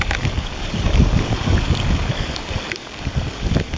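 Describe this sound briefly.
Strong gusting wind buffeting the microphone in a rainstorm over choppy water, a loud uneven rumble, with many scattered sharp ticks of raindrops striking the camera.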